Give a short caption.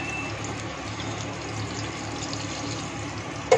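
Hot oil sizzling steadily in a stainless-steel pot on a gas burner.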